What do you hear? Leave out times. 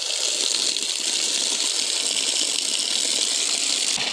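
Tap water pouring in a steady stream into a metal pot of sliced bitter gourd, filling it to soak the slices in salt and turmeric.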